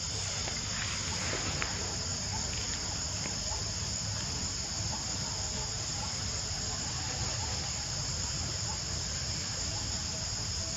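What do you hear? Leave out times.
Steady high-pitched chorus of forest insects, a continuous shrill drone that never breaks.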